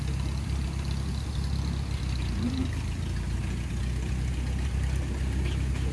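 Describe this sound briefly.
Engine idling steadily with an even low hum.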